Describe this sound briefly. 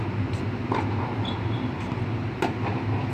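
Tennis rally: a ball struck by racquets back and forth.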